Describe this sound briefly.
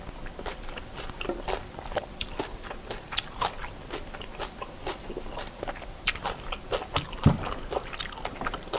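Close-miked chewing and mouth sounds of a person eating spicy stir-fried squid and pork with glass noodles and rice: a steady run of small wet smacks and clicks.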